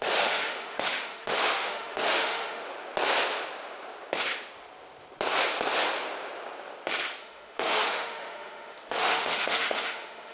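32-shot firework barrage cake firing shot after shot: about a dozen sharp bangs at uneven intervals, each followed by a fading hiss.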